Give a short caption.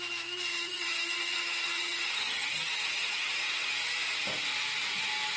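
Small handheld cut-off grinder with its abrasive wheel cutting through a seized body-mount bolt, one the owner can no longer loosen and has to cut off.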